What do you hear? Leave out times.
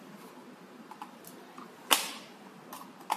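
A few sharp plastic clicks and knocks.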